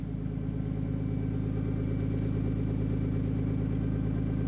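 Nissan Skyline R32's RB20DET turbocharged straight-six idling steadily through a newly fitted ISR turbo-back exhaust, still running its catalytic converter.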